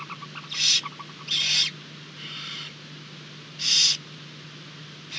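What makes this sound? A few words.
barn owl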